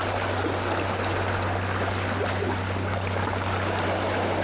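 Small waves lapping and slapping against the water's edge in short irregular splashes, over a steady low hum.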